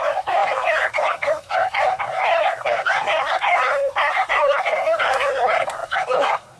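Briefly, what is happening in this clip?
A pack of beagles baying together, many overlapping cries, the hounds giving voice as they trail a rabbit's scent.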